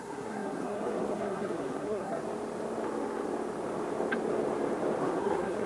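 Steady drone of the B-17's Wright R-1820 Cyclone radial engines running on the ground, heard inside the cockpit, growing slightly louder, with a brief high chirp about four seconds in.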